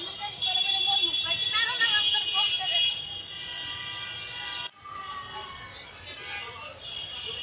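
Vehicle horns sounding in street traffic, one held loud and steady for about two seconds starting about half a second in, among the voices of passers-by. The sound cuts off abruptly about four and a half seconds in, then fainter horns and voices follow.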